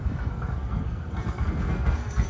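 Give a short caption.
Street trams running past on steel rails: a steady low rumble of wheels, with scattered clicks and clatter over the track.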